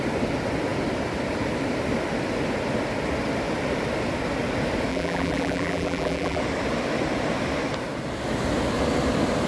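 Steady rushing of a swollen, muddy river in flood, its fast current tearing past the bank.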